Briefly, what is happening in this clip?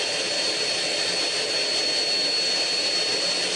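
MiG-15's centrifugal-flow turbojet engine running steadily in cruise, heard from inside the cockpit as an even roar with a steady high whine on top.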